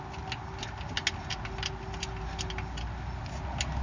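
A metal hand tool scraping and clicking inside the drain plug hole of a Chevy 350's cast-iron engine block: irregular light metallic clicks and scrapes as it grinds at the blocked passage, which is packed with rust and sludge and where the tool feels to be hitting the cylinder.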